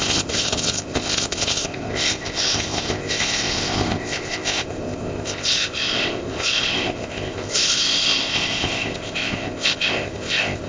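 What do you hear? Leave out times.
Turning tool cutting a black walnut bowl blank spinning on a wood lathe.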